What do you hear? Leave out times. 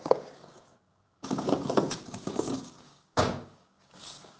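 Foil wrappers of trading-card packs crinkling and rustling as they are handled and pulled from the box, in several spells with short pauses, with a couple of sharp knocks.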